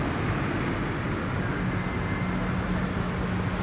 Les Halles de Schaerbeek, Rue Royale-Sainte-Marie, Schaerbeek, Belgique - Road ambience
Lot of cars, busses.
Tech Note : Ambeo Smart Headset binaural → iPhone, listen with headphones.
Région de Bruxelles-Capitale - Brussels Hoofdstedelijk Gewest, België / Belgique / Belgien